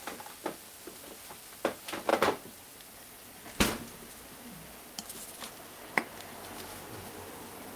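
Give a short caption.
Minced chicken sizzling in a frying pan over a gas flame: a steady hiss with many scattered sharp clicks and a few low knocks.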